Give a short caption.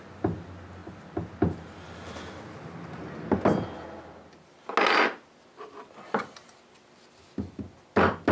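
A mallet striking the axle hub of a cultipacker to take it apart.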